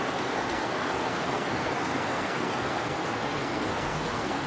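Heavy tropical downpour: rain pouring onto roof tiles and paving and streaming off the eaves, a dense, steady hiss that holds level throughout.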